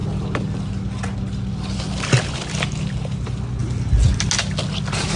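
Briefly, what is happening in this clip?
Pond water sloshing and splashing, with about five sharp knocks spread through, over a steady low hum.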